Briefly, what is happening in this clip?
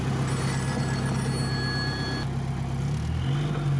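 Off-road vehicle's engine running steadily under load as it drives into a bog, heard from inside the cab, with a few sharp knocks and rattles from the body.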